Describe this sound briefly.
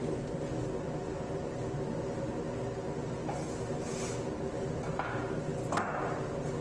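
Steady hum of commercial bakery equipment, with repeated short metallic clicks and knocks from sheet pans and oven racks being handled.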